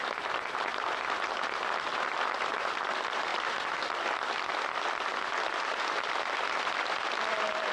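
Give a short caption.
Hall audience applauding, a dense, steady clatter of many hands clapping.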